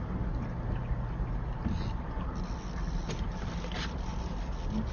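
Steady low rumble of river water and wind around a drifting boat, with a few faint clicks about two and four seconds in.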